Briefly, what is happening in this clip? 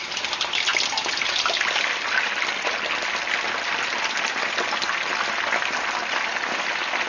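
Raw yam sticks deep-frying in hot oil in a pan.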